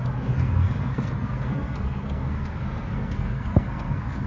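Low, steady rumble of a car running, heard from inside its cabin, with one short light knock about three and a half seconds in.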